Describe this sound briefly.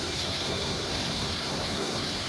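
Toilet-paper and kitchen-towel converting machinery running.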